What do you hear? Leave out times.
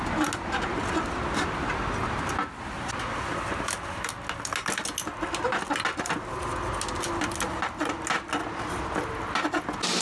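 Rusty pressed-steel toy dump truck being taken apart by hand: irregular metal clicks, taps and scrapes as the cab is worked loose and its plastic interior insert is pulled out.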